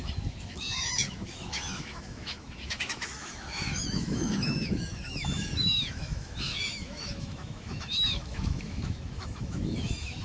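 A flock of gulls calling: many short, high cries that rise and fall, overlapping one another all through, over a low background rumble.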